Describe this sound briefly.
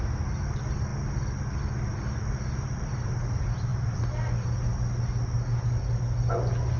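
A steady, high-pitched chorus of late-summer crickets trilling without a break, over a low rumble. A few faint short calls rise above it now and then.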